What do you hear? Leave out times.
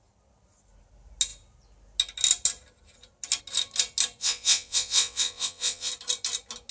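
Ratchet spanner clicking as it turns a bolt in a rivnut set in a steel box section.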